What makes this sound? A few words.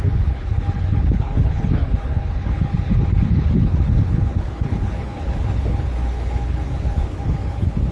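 pergola motor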